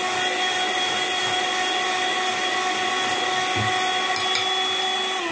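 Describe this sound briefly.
Electric hand mixer running steadily at a constant high whine, its beaters whipping instant coffee, sugar and cold water into foam.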